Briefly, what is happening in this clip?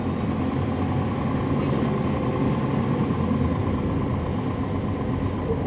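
Cummins ISL9 inline-six diesel engine of a NABI 40-foot transit bus running steadily, heard from inside the bus, with an even, unchanging hum.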